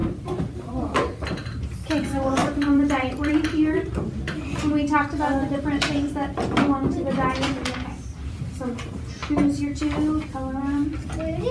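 Children's voices talking, mixed with scattered light clicks and knocks of small objects on tabletops.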